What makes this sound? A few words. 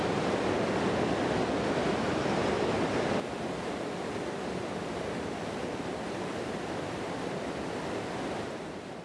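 river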